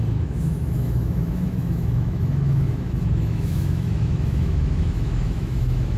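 A steady low rumble of background noise, with a faint pencil stroke scratching on paper about three seconds in.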